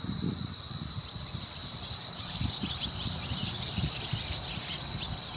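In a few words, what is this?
insects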